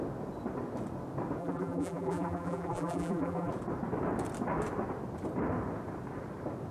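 Fireworks launched from the Taipei 101 tower, heard from far off: a continuous rolling rumble of many bursts with faint crackle, easing off a little toward the end.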